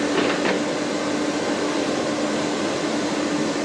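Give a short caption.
Electric motor of the hydraulic hose-making equipment running with a steady hum.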